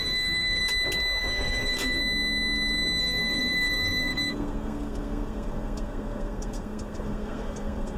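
Ram ProMaster dashboard warning tone with the key in the ignition: one steady high beep that stops about four seconds in. A click and a low electric motor hum come in about one and a half seconds in.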